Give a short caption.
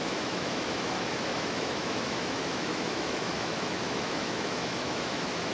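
A steady, even hiss that does not change, with no separate knocks, tones or other events.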